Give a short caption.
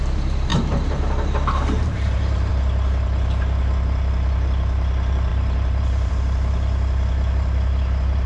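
Heavy dump truck's diesel engine running steadily as the truck and pup trailer maneuver, with short air-brake hisses now and then.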